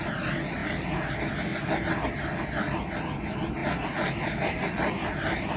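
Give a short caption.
Handheld butane torch burning with a steady hiss as it is played over wet acrylic paint.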